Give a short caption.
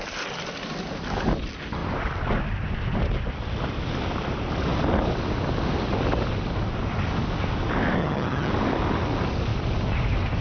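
Wind buffeting the microphone over a rush of water, as from fast movement across water.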